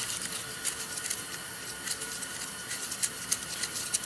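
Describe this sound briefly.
Scattered small clicks and ticks, a few louder than the rest, as the coolant drain screw on a Honda CR500 engine is threaded back in by a gloved hand after draining the coolant. A steady faint hiss lies underneath.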